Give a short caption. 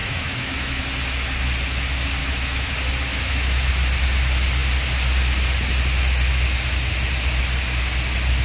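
Kato N scale model trains running around the track.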